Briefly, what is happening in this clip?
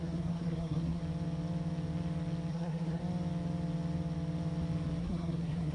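Blade 350QX quadcopter's electric motors and propellers running steadily, heard up close from a camera on the airframe, as a loud whirring hum.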